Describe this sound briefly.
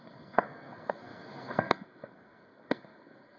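Aerial firework shells bursting in the sky: about eight sharp booms at uneven intervals.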